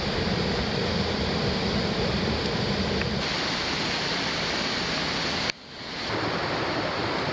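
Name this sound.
stream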